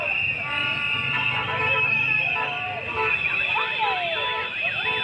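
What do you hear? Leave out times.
Crowd of protesters shouting and yelling.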